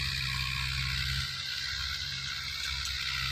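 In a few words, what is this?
tractor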